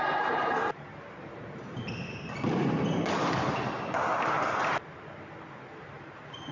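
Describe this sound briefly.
Doubles badminton rally on a wooden indoor court: shoes squeaking and racquets striking the shuttlecock, with loud shouts.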